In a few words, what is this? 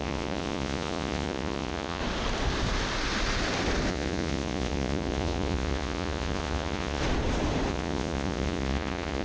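ocean waves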